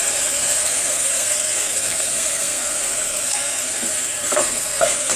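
Onion, tomato and spice masala sizzling steadily in hot oil in a pressure cooker, with a few light knocks about three and a half to five seconds in.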